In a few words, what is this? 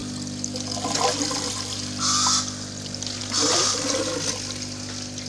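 water flow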